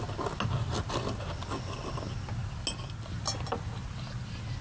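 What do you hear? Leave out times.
Knife and fork clinking and scraping against a plate while cutting food: a few scattered sharp clinks.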